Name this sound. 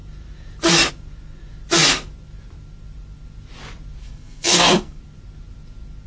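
breathing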